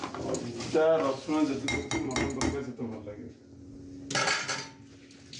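Steel pots and kitchen utensils clinking and scraping on a gas hob and counter, with a run of sharp clinks about two seconds in and a short burst of noise near the end. A steady low hum runs underneath.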